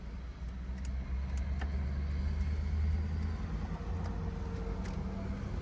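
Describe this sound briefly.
A 2002 Chevrolet Camaro Z28's LS1 5.7-litre V8 idles steadily at the exhaust tips.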